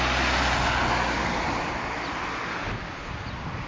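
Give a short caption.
Road traffic noise: a motor vehicle passing close by.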